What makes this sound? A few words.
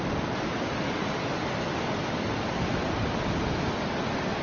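stream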